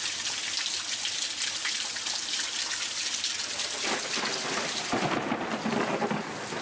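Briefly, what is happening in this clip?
Rain falling steadily.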